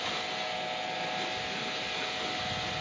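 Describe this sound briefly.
Electric pressure washer running.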